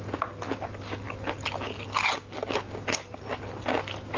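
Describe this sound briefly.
Close-miked eating: many short crunches of crackers with chewing of fried flat rice noodles and cucumber. A steady low hum runs underneath.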